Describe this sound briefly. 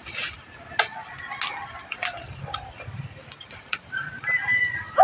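A burning pile of cut weeds and grass, crackling faintly, with a few sharp pops spread through the quiet.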